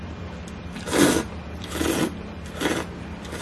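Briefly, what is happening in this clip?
Thin noodles in broth being slurped in about five separate sucks.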